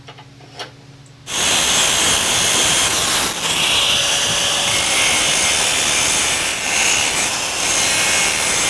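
A few faint ticks from a tap cutting threads in a steel block, then, about one and a half seconds in, a loud, steady crackling hiss of stick (arc) welding on the steel frame, which stops abruptly near the end.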